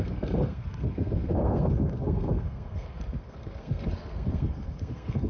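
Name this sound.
wind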